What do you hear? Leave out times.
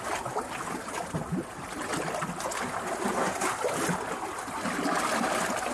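Sea waves breaking against rocks.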